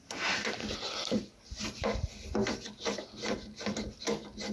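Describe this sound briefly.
A hand screwdriver backing a machine screw out of a floating nut plate in a Cessna 150's cowl.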